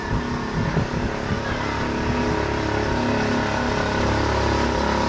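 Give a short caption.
Honda Beat automatic scooter engine driving a small homemade Jeep, running steadily under way while towing a trailer.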